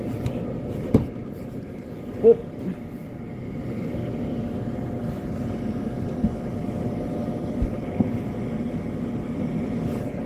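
Gemmy airblown inflatable's YF80 blower fan running with a steady hum, a sound the owner finds different from other YF80 fans. A few short knocks sound over it, the loudest about two and a half seconds in.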